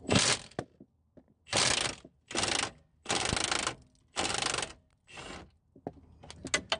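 Milwaukee cordless impact wrench hammering in about six short bursts, each about half a second long, as it breaks loose and spins out a rusted 18 mm subframe bolt.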